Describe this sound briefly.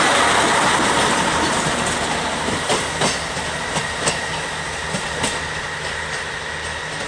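Great Western Railway diesel multiple-unit train passing close.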